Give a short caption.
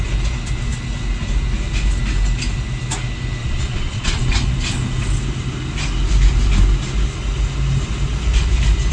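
Steady low rumble of a ZCU-20 diesel-electric locomotive heard from inside its cab while under way.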